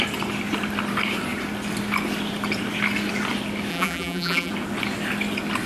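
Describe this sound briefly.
Wet chewing of boiled octopus tentacle, close to the microphone: a run of short, irregular mouth clicks and smacks over a steady low hum.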